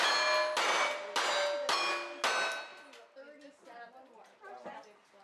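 Five single-action revolver shots about half a second apart, each answered at once by the ringing clang of a steel plate target being hit. The rings die away after the fifth shot.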